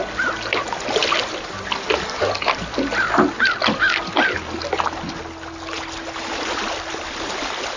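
Scattered clicks and knocks of crappie, rods and tackle being handled in a fishing boat, the sharpest about half a second in, with a few short high chirps. A low steady hum comes in about four and a half seconds in and fades near the end.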